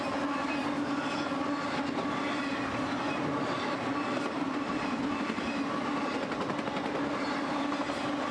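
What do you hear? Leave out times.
Intermodal freight train of truck trailers on flatcars rolling past, its wheels clattering over the rails with a steady tone running under the rumble.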